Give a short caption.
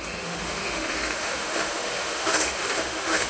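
Electric hand mixer running at its highest speed, its beaters whipping heavy cream in a glass bowl as it thickens to stiff peaks.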